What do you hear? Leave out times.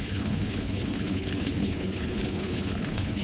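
Steady noise inside a car driving through a downpour: a low engine hum under an even hiss of tyres on the wet road and rain on the car.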